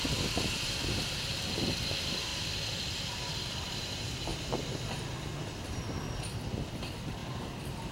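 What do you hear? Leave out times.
Passenger train behind a CC 201 diesel locomotive rolling slowly past: steady wheel-on-rail rumble with a high hissing band, a few knocks late on, gradually fading as the coaches go by.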